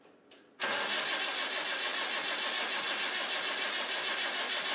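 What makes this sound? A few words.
engine starter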